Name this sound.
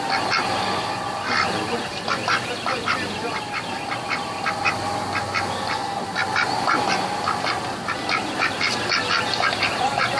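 duck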